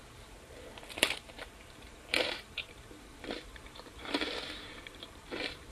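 A person chewing pizza, with crunchy bites and chews coming in about six separate bursts roughly a second apart.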